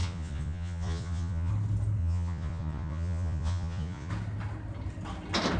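Demolition excavators at work: a steady low diesel engine hum with scattered clanks and crunches of breaking building material, and one louder crash about five and a half seconds in.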